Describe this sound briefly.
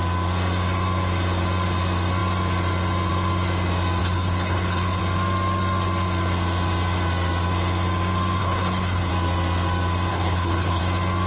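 Oliver 77 tractor's six-cylinder engine running steadily under load as it pulls a multi-bottom plow through the soil, with an even low drone and a steady whine above it.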